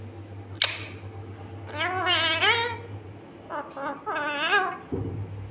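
Rose-ringed parakeet giving two warbling, wavering chattering calls, with a sharp tap about half a second in, like its beak knocking on the metal door, over a steady low hum.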